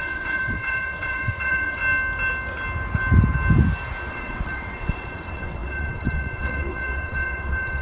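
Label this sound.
crossing bell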